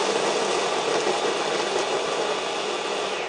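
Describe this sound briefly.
Immersion blender with a chopper bowl attachment running, grinding cookies into crumbs.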